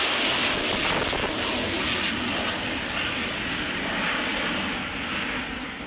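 Twin-engine fighter jet flying low past, its jet engines very loud. The noise dies away near the end as the jet climbs off into the distance.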